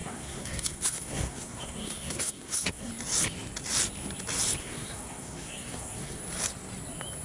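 A red onion being peeled and sliced on a boti, a fixed curved iron blade: irregular crisp crackles and snaps of papery skin and onion flesh under the blade. Insects chirr steadily and high in the background.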